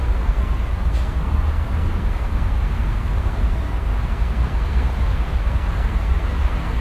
At the temporary sound park exhibition with installation works of students as part of the Fortress Hill project. Here the sound of screams created with the students during the workshop and then arranged for the installation coming out of concrete tube at the park. In the break beween the screams and in the background traffic, birds and city noise.
Soundmap Fortress Hill//: Cetatuia - topographic field recordings, sound art installations and social ambiences